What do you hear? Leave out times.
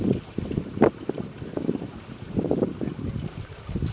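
Wind rumbling and buffeting on the microphone in irregular gusts, with indistinct voices murmuring.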